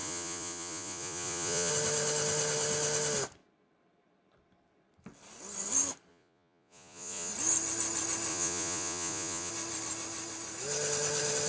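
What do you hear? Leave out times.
Electric hand drill running slowly, drilling a pilot hole into the head of a stripped steel Phillips screw with a screw-extractor set's drill bit.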